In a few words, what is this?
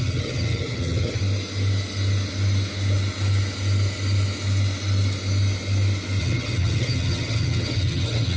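running tap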